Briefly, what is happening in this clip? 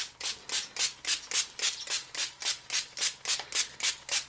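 Trigger spray bottle misting water onto a paper napkin.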